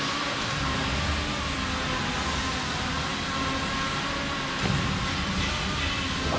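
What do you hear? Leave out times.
Indistinct voices over a steady background of workshop noise.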